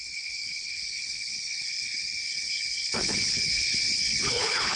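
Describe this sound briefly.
Night crickets and other insects trilling steadily and high-pitched.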